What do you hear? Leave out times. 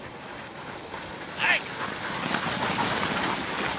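A sled dog team and sled rushing close past on packed snow.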